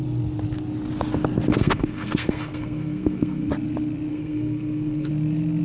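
Stepper motors of a polargraph drawing machine whining steadily, their pitch stepping and gliding as the motors change speed while reeling the pen gondola's cords. A quick run of sharp clicks and knocks comes about one to two and a half seconds in, with a couple more shortly after.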